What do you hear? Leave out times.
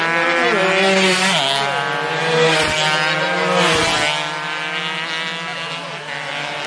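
Several road-racing motorcycles revving hard as they race along the street, the engines' pitch rising and falling with throttle and gear changes.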